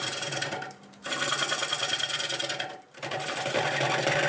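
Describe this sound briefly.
A 5/8-inch bowl gouge cutting a spinning blank of wet green cherry on a wood lathe, over the lathe's steady hum.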